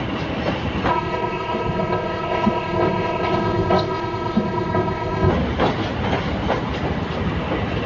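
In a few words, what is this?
train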